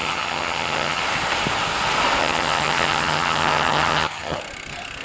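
Riding noise of a road bike heard from a camera on the bike: a steady rush of wind and tyre noise that swells a little, then cuts off suddenly about four seconds in, leaving a quieter outdoor background.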